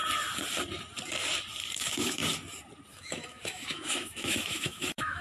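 A knife slitting packing tape and scraping along a cardboard box in irregular scratchy strokes, with cardboard crinkling as the flaps are pulled open near the end.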